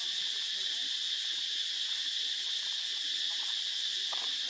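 Steady, high-pitched insect drone of crickets or cicadas, unbroken throughout, with a couple of faint short calls near the end.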